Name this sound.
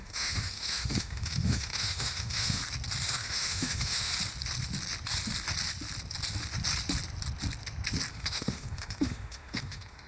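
footsteps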